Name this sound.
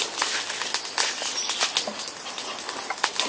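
handling noise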